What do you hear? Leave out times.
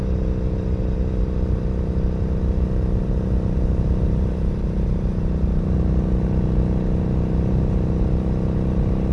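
2012 Triumph Bonneville SE's 865 cc parallel twin running through a British Customs Predator exhaust, heard from a microphone at the exhaust, cruising at a steady pace.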